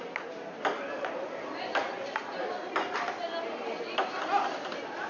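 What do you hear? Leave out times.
Table tennis rally.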